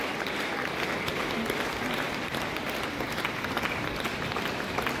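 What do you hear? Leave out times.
Audience applauding, a steady, dense clapping throughout, with a few faint voices mixed in.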